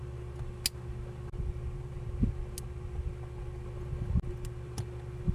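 Hard plastic parts of a knock-off Lego big-figure clicking and knocking together as they are handled and an arm is pressed onto the torso's shoulder pin: a few short sharp clicks, the sharpest about half a second in, among soft knocks, over a faint steady hum.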